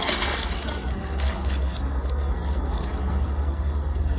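Young crocodiles clambering out of the water onto a concrete edge: scattered light scrapes and clicks of claws and bellies on concrete, over a steady low rumble.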